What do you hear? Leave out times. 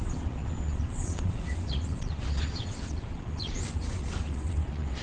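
Small birds chirping outdoors, a handful of short sweeping calls scattered through, over a steady low rumble of outdoor background noise.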